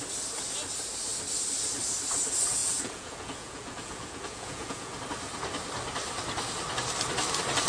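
Small 2 ft gauge steam locomotive Sea Lion approaching with a train of carriages, hissing steam, with the hiss cutting off about two and a half seconds in. The train's running and the clicking of the wheels on the rails grow louder as it draws near.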